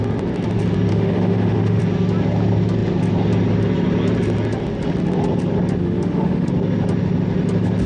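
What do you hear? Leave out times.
Car ferry's diesel engine droning steadily while under way.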